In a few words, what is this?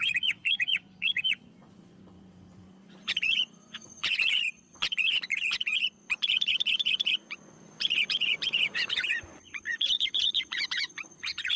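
bulbul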